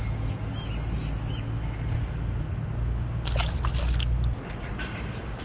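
Water splashing at the river surface for under a second, about three and a half seconds in, over a steady low rumble.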